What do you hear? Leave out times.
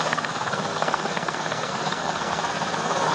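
UH-60 Black Hawk helicopter running on the ground, with steady rotor and twin-turbine noise.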